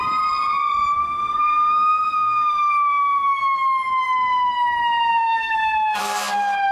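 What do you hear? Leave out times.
Fire apparatus sirens in wail mode, sweeping slowly down and up over the rumble of the truck engine.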